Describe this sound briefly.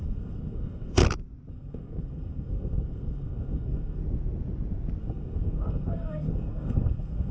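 Wind rushing over a camera microphone high on a parasail rig, a steady low rumble.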